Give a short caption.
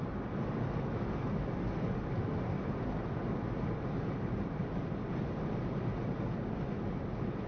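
Steady tyre and wind noise of a car cruising at highway speed, a constant low rumble.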